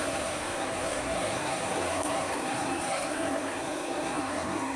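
Steady background hum and hiss of a small room, with a single faint click about two seconds in.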